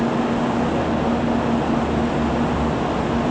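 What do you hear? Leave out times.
Stationary N700 series Shinkansen trains standing at the platform, their onboard equipment running with a steady hum and a constant low tone.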